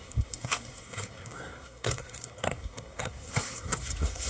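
Key clicking and rattling in the ignition lock of a KTM 300 XC-W dirt bike as it is worked back and forth; the lock is stiff and the key stuck. An irregular string of sharp clicks, the loudest about two seconds in.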